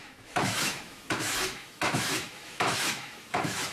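Hand plane taking shavings off a thin wooden board: five quick strokes, about one every three-quarters of a second, each starting sharply and trailing off.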